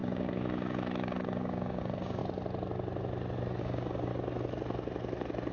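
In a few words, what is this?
helicopter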